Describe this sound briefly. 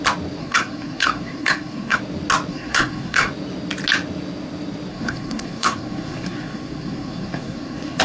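Transparent soap-and-water slime being pressed and kneaded by hand, giving sharp clicks and pops.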